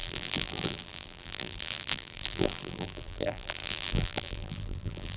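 Wind rumbling on a helmet-mounted camera microphone, with scattered small clicks and knocks from the climber moving among branches and gear, and a brief spoken "yeah" midway.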